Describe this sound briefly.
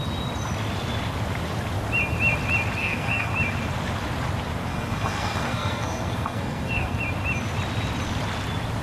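Woodland ambience: steady background noise.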